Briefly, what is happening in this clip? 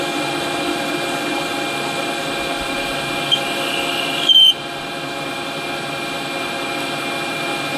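Metal lathe running with its spindle turning, a steady hum with many even tones, while a facing and turning tool is fed along the spinning workpiece to cut a chamfer.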